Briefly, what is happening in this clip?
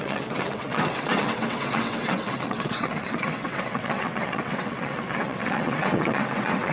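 Komatsu PC350 crawler excavator travelling on its steel tracks: the diesel engine runs steadily under a constant clatter of track links and rollers.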